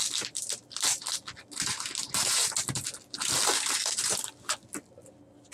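Foil wrapper of a Panini Select basketball card pack crinkling and tearing as it is ripped open by hand, a run of sharp crackles, loudest in the middle, that stops near the end.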